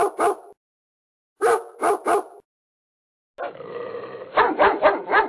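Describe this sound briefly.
A dog barking in quick runs of three to five barks with short silences between.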